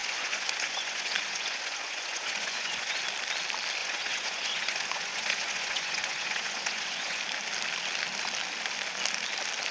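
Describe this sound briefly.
Steady rain falling on wet fallen leaves on a forest floor: an even hiss dotted with many small drop ticks.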